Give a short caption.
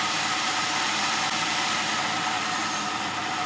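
Vertical band sawmill running, its blade ripping lengthwise through an acacia log.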